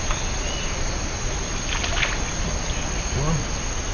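Steady high-pitched insect chorus shrilling without a break, with a faint short vocal sound about three and a half seconds in.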